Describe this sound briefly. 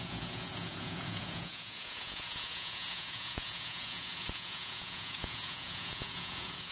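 Squid balls, chicken and shredded carrot sizzling as they are stir-fried in a stainless steel wok, with a metal spatula scraping and clicking against the pan.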